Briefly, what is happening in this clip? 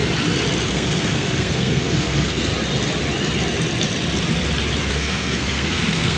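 Steady rain falling on a wet road and dripping from an overhang, mixed with highway traffic: vehicle engines running and tyres on the wet surface.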